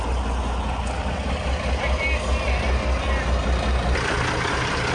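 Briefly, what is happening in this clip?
A 1500-wheel-horsepower diesel semi truck's engine running at low revs with a steady low pulse as the truck creeps forward slowly.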